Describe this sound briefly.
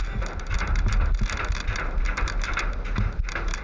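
Log flume boat being carried up the lift ramp: a continuous rattling clatter of many small clicks and knocks from the lift conveyor, over a steady low rumble.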